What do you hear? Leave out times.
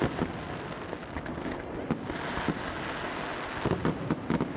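Aerial firework shells bursting in a dense, unbroken barrage: rapid bangs piled on a continuous crackle, with no pause.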